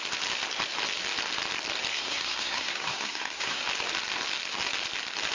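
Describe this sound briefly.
A long string of Chinese firecrackers going off in a dense, continuous crackle of bangs that holds steady without a break.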